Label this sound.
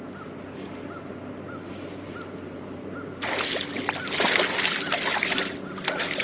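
fish splash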